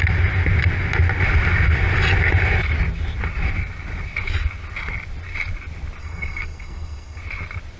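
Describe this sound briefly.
Wind buffeting the action camera's microphone during a ski descent over snow, a low rumbling noise with the hiss of skis and occasional sharp clicks.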